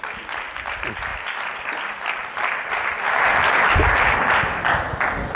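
Audience applauding, building to its loudest about two-thirds of the way through and thinning out near the end, with a low thump at the peak.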